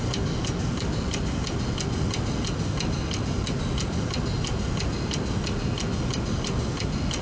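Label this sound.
clock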